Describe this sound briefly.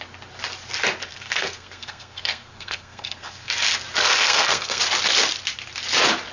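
Plastic packaging being handled, crinkling and rustling in irregular bursts.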